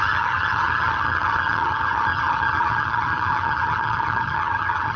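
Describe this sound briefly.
UK fire engine siren sweeping rapidly up and down in pitch, the sweeps overlapping and smearing together, over a steady low engine rumble.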